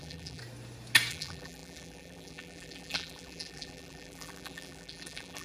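Light clicks and taps of crumb-coated fried rolls and a fork against a ceramic serving plate as the rolls are moved and arranged, the sharpest click about a second in. A faint low hum stops about one and a half seconds in.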